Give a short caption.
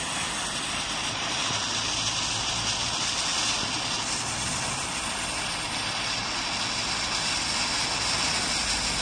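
A 2 mm lacquered green pyrotechnic fuse burning with a steady hiss, unbroken as the burning point creeps along its length, with a faint low rumble underneath.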